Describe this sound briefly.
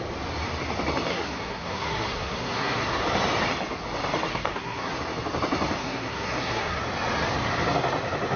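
Freight train of container flatcars passing close by at speed: a steady rumble with the wheels clattering over rail joints in a repeating rhythm.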